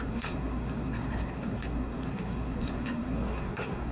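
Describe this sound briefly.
Black ink marker pen scratching on watercoloured paper in short runs of quick hatching strokes, with pauses between.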